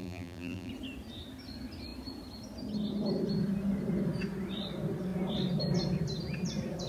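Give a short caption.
Birds chirping and singing outdoors.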